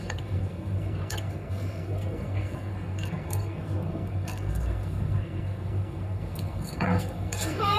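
Spoon scraping and tapping against a bowl as dry grated-coconut chutney is tipped out onto a ceramic plate: scattered light clinks, with one louder knock about six and a half seconds in.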